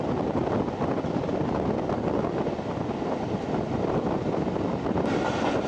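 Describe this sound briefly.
Passenger coach of a steam-hauled train running along the line, heard from an open window: continuous rumble and rush of the wheels on the rails, with clickety-clack over rail joints.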